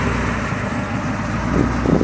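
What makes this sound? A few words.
truck engine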